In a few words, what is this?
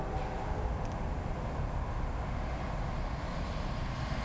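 train horn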